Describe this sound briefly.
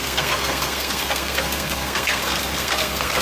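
Diesel engines of rail-mounted tie-replacement machines running close by.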